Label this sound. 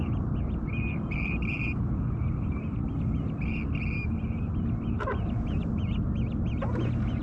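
waterfowl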